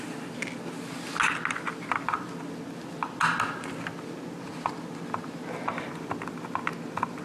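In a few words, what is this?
screwdriver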